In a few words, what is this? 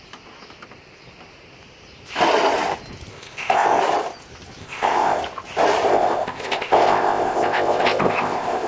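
hose spray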